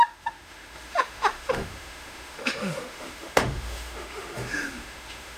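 A woman laughing quietly in short breathy bursts, with one sharp click about three and a half seconds in.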